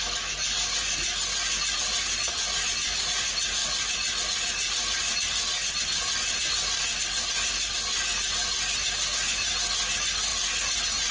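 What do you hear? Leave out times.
Green Caturra coffee beans tumbling and rattling in a hand-cranked perforated metal drum roaster, turned steadily early in the roast. The rattle is continuous and even, with no cracking.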